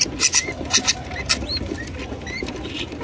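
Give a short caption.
Budgerigar chicks chirping in the nest box as they are fed, short high cheeps scattered throughout.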